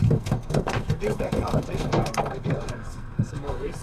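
Irregular sharp knocks and slaps from a freshly landed red snapper flopping on the fiberglass deck of a boat, with faint voices in the background.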